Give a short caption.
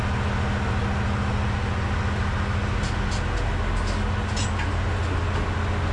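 Bizon Rekord combine harvester's diesel engine running steadily, heard from inside the cab, with light rattles and clicks from the machine.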